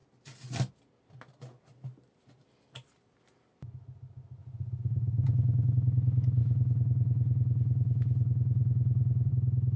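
A few handling knocks and clicks on the bare subwoofer drivers, then from about four seconds in the two 6.5-inch Sony home-theater subwoofers start playing a very low test tone: a loud, steady buzzing hum that pulses several times a second. The two drivers are wired out of phase, one pulling in as the other pushes out, which cancels much of the bass.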